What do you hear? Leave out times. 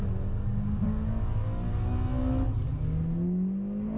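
Toyota Corolla Sportivo's 1.8-litre 2ZZ-GE four-cylinder with VVTL-i and a muffler delete, heard from inside the cabin, revving hard under acceleration. The engine note climbs in pitch, drops back at each gear change and climbs again, several times.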